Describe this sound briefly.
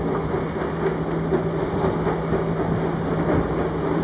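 Sandvik CM 1208i tracked mobile crusher running, with a steady dense clatter and rumble of rock going through it, together with the engine of the Komatsu PC600LC excavator loading its hopper.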